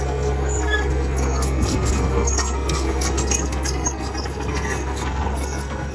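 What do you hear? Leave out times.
Heavy diesel earthmoving machinery working: a steady low engine hum with many small metallic clanks.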